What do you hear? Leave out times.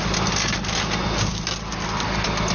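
Rollback tow truck's engine idling steadily, with scattered metal clanks and jangling of chains and hooks as its under-bed toolbox is opened and gear handled.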